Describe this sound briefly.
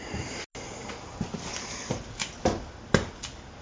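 Footsteps on a concrete basement floor: a series of irregular sharp scuffs and knocks.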